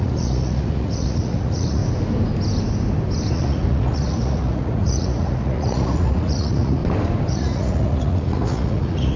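Outdoor ambience at a hard tennis court: a steady low rumble with a high chirping that repeats about twice a second. Near the end come two sharp knocks about a second and a half apart, typical of a tennis ball bouncing on the hard court.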